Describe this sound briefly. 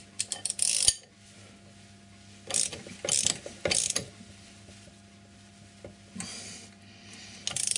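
Ratcheting combination spanner clicking in a series of short bursts as it turns the pressure bolt of a motorcycle chain riveting tool, flaring the rivet of the new chain's master link.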